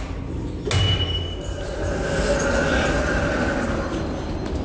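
Boltshauser passenger elevator cab and sliding doors: a few light clicks, then a clunk with a short high beep about half a second in, followed by a steady hum.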